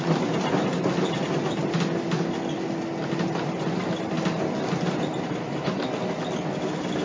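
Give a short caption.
Scania K270 city bus heard from the driver's cab while driving: the diesel engine and driveline running steadily, with constant rattling and clicking from the cab fittings.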